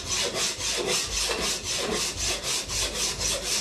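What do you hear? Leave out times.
Hacksaw cutting through a thick steel disc clamped in a bench vise.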